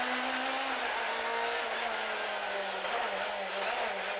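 Ford Fiesta S2000 rally car's 2.0-litre four-cylinder engine running under load, heard inside the cabin over steady road noise, its note shifting in pitch a little after a second in and again about three seconds in as the car is driven through a left hairpin.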